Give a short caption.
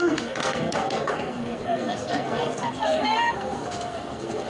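Players and spectators at a softball game calling out and chattering in high, raised voices.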